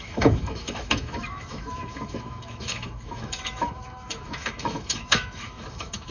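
Light metallic clicks and clinks as a brake caliper bracket bolt is backed out from behind the rotor, with a louder knock about half a second in and another near the end.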